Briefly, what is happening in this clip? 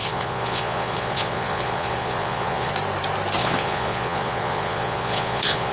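Paper collage scraps rustling and crinkling as they are handled and pressed onto a journal page.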